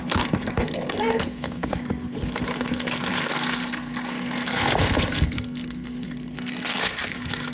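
Packing tape being peeled off a cardboard box and the box pulled open: clicks and handling noise, then a long stretch of tearing and cracking, loudest about four and a half seconds in.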